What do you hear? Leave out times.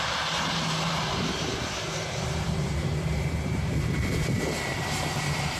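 Airbus A320-232's twin IAE V2500 turbofan engines at taxi power as the jet rolls past close by.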